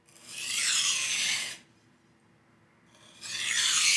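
A knife edge drawn along a low-grit whetstone in two long tip-to-heel strokes, each a gritty scrape about a second and a half long, with a short pause between them as the knife is flipped over. This is the deburring stage of sharpening, where every stroke should sound about the same.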